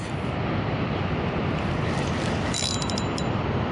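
Spinning reel's drag giving line in a brief run of quick metallic clicks about three seconds in, as a hooked striped bass pulls, over a steady rushing background noise.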